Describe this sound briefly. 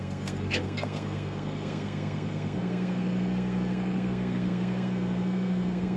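Diesel 4x4 engine running steadily while driving, a droning hum.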